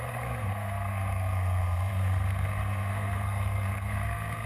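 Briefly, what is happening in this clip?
Snowmobile engine running hard on a trail, its pitch rising and falling several times as the throttle opens and eases, over a steady rushing noise.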